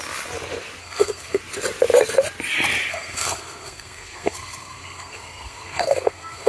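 Scattered light clicks and knocks of clay pot lids and pieces of cooked meat being handled and dropped into small clay pots, with a quick cluster of clinks near the end.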